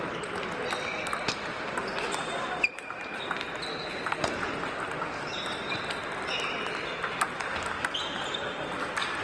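Table tennis balls clicking and pinging off tables and bats at several tables at once, in an irregular patter over a steady murmur of voices in a large hall.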